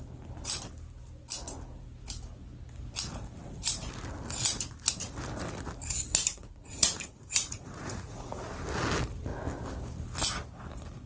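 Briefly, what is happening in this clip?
Steel grooming scissors snipping dog fur around a paw.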